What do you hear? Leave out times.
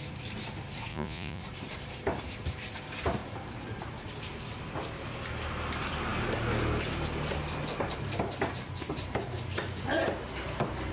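Large knife cutting tuna loin into steaks, its blade knocking at irregular intervals on a thick wooden chopping block, over a steady low background hum.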